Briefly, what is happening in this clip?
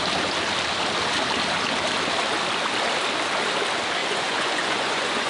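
Steady, even rush of flowing river water, unbroken throughout.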